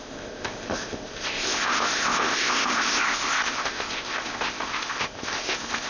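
Cloth being rubbed over a tiled tabletop in wiping strokes: a soft knock about a second in, then a few seconds of quiet rubbing that tapers off near the end.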